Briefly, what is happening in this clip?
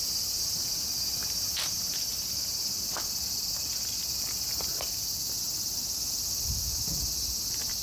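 A steady, high-pitched chorus of insects shrilling without a break, with a few faint clicks and an occasional low rumble.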